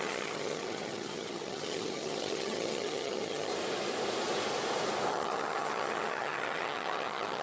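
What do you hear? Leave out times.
Ocean surf.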